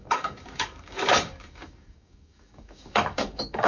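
Handling clatter as a steam iron is set into a wall-mounted wire holder: a few light knocks in the first second and a half, then a quicker run of sharp clicks and knocks near the end, the last of them the loudest.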